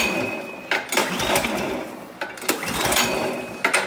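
Briggs & Stratton 208cc single-cylinder engine of a two-stage snowblower running with the choke off, its sound swelling and fading about every second and a half.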